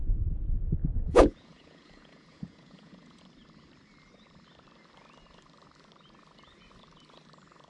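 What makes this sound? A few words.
wind noise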